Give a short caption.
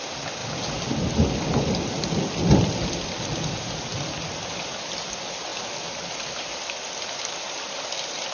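Steady rain falling.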